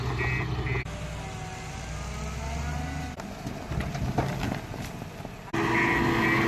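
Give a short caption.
Heavy diesel machinery, a JCB backhoe loader and a JCB tracked excavator, running and working earth. The engine sound changes abruptly several times.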